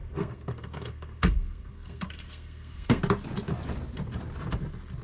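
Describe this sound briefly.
Irregular clicks and knocks of plastic and metal as a VW T5's steering-wheel airbag is released and handled, over a steady low hum.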